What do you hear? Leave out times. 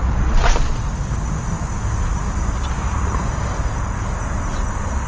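Insects, crickets among them, giving a steady high-pitched buzzing chirr over a low steady rumble.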